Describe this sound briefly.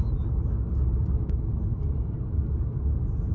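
Steady low rumble of road and engine noise inside a moving vehicle's cabin at highway speed.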